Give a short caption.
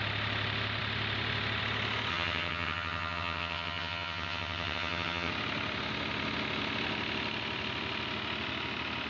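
A New Holland 480 tractor's diesel engine runs steadily under load, powering a wheat thresher through its PTO shaft, mixed with the thresher's own running noise.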